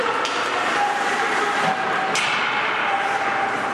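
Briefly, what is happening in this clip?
Ice hockey play in a rink: sharp knocks of sticks and puck.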